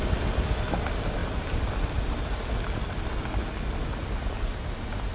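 Steady low vehicle rumble with road noise from driving up a dirt road, slowly getting quieter.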